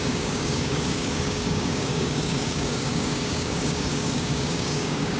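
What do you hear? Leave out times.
Laser fabric-cutting machine's air system running: a steady airy hiss with a faint steady hum-tone under it.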